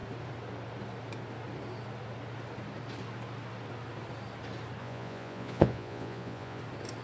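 A few light clicks of the rectifier and regulator assembly being handled on an automotive alternator, then one sharp knock about five seconds in as the alternator is set down on the workbench, over a steady low hum.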